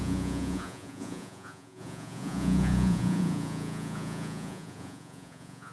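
A motor engine running close by, swelling loud twice and fading out near the end, with a few faint short high squeaks over it.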